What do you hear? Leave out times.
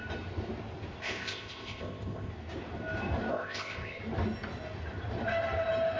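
Glasgow Corporation double-deck electric tram No. 1282 running slowly towards and past on street track: a steady low hum from the car, getting louder as it comes close, with clicks and knocks as the wheels cross rail joints and pointwork.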